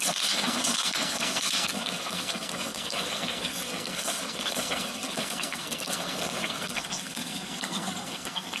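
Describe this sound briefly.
Shakshuka's tomato sauce simmering and bubbling in a frying pan.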